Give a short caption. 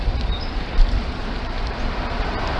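Wind buffeting the microphone and road rumble from a moving bicycle, while a car passes the other way.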